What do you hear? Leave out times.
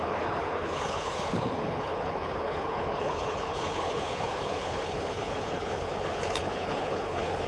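A freight train's lead diesel locomotives approaching around a curve and passing close by, engines and wheels rumbling over the rails.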